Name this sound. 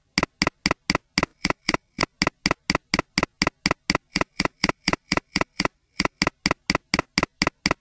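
mouse click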